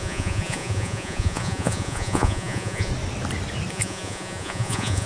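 Hands and a stick working in wet mud in a flooded field: faint squelching and scraping, with two sharp wet clicks, one about two and a half seconds in and one about four seconds in.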